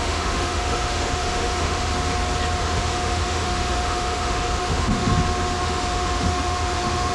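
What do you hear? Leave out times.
Steady machinery drone with a few constant whining tones, from equipment running while the catch is offloaded.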